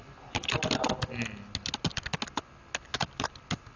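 Typing on a computer keyboard: a quick, uneven run of key clicks that stops about three and a half seconds in.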